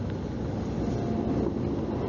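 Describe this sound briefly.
Running noise of an MTR Tung Chung Line K-Train electric multiple unit at speed.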